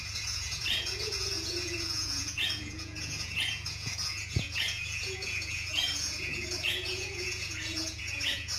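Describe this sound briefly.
Budgerigars chirping and warbling.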